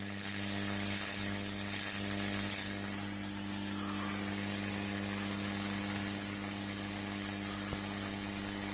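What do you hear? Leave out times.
Slayer-exciter Tesla coil running, its spark streamer making a steady electric buzz and hiss.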